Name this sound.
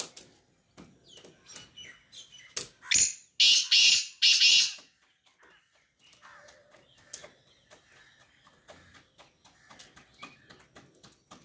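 francolin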